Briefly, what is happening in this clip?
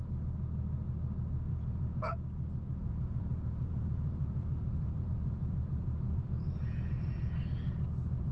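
Car engine idling, heard from inside the cabin as a steady low hum.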